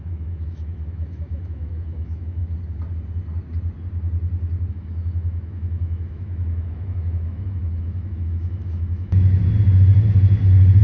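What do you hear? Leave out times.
Approaching freight train's diesel locomotive.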